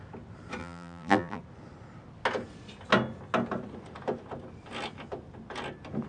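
Irregular metallic clicks and scrapes from a hand-held nut driver turning a nylon-insert lock nut onto a tailgate table mounting bolt. The clicks are sparse at first and come faster from about four and a half seconds in.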